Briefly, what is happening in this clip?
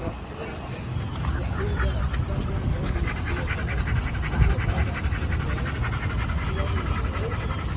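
A Boxer dog panting over a low rumble of wind on the microphone.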